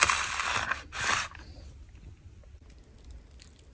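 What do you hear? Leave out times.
Handling noises from a notebook and pen.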